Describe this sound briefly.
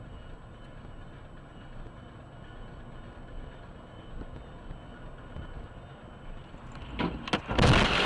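Road noise inside a car's cabin.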